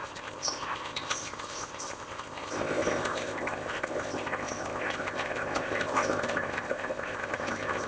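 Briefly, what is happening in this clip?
Braised fish sauce simmering and bubbling in a pot, with light scattered clinks of a utensil against the cookware.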